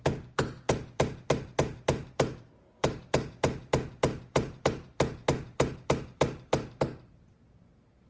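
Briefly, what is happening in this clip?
Hammer driving nails into a window frame.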